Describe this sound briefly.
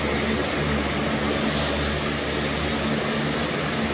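Lockheed Martin C-130J Super Hercules taxiing, its four Rolls-Royce AE 2100 turboprops turning six-bladed propellers in a steady, deep drone.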